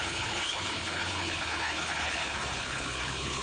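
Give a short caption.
Off-road tube-frame buggy's engine running loud and steady as it pulls up a slope close by.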